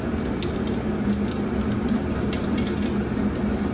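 Scattered light metallic clicks and clinks of a bidet seat's water splitter being threaded by hand onto the toilet tank's water-supply fitting, over a steady low hum.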